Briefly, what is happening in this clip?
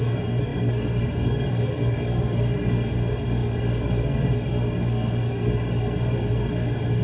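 A steady low hum over an even background hiss.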